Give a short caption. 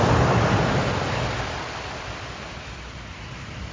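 Ocean surf washing in.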